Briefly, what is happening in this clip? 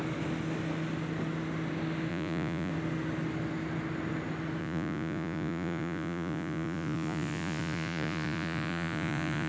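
Heavy diesel engines of a tractor towing a loaded sugar-beet truck running steadily.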